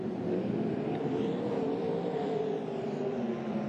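Winged dirt-track sprint cars' V8 engines running at race speed, a loud steady engine note that rises a little in pitch and falls back again around the middle.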